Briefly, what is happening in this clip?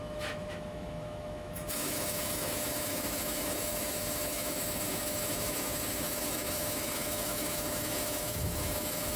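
Wire-feed welding arc on steel plate, a steady hiss over a faint steady hum.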